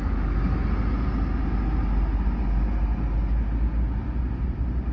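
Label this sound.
diesel engine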